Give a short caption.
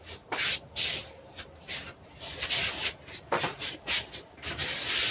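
Rustling and brushing of fabric being handled, in quick irregular strokes.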